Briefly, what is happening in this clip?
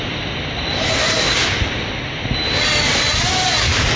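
Small toy drone's motors whirring in several short bursts, starting and stopping as it moves about on a wooden floor.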